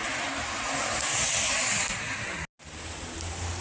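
A steady outdoor rushing noise with a low rumble, broken by a sudden brief dropout a little under three seconds in.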